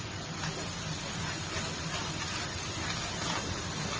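Oil sizzling steadily on a hot tawa under a flatbread being cooked and brushed with oil.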